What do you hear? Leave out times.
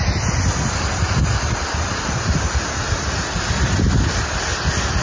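Water spraying from a garden hose onto grass and wet soil: a steady hiss.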